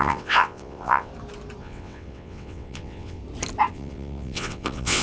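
A dog barking three times in quick succession near the start, with scattered light clicks and knocks of metal parts being handled. A hiss about a second long near the end.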